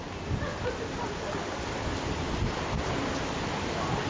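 Hurricane wind and heavy rain: a steady rushing noise of wind and driving rain.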